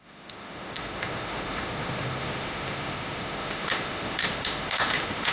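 Small sharp clicks and taps of a hex key and hard plastic parts as a tiny screw is driven into a plastic bracket on a pair of FPV goggles. The clicks are sparse at first and come in a quick cluster over the last two seconds.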